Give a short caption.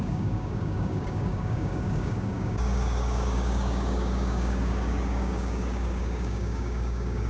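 Fiat 3350 combine harvester running at work, its engine and threshing machinery making a steady mechanical drone.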